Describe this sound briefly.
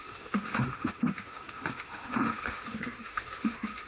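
Water running steadily from a trough spout and splashing over hands washed under it. Before that, a few knocks and bumps.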